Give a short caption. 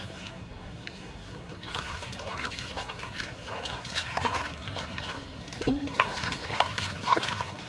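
Water sloshing and splashing irregularly in an aluminium basin as a whole raw chicken is rubbed and turned over in it by hand.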